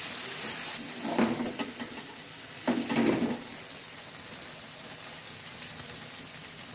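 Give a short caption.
Thin rice-flour chilla batter sizzling steadily on a hot, oiled tawa griddle.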